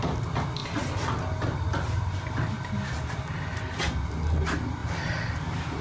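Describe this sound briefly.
Irregular soft wet clicks and pats of oiled hands pressing and shaping minced chicken nugget mixture, over a low steady hum.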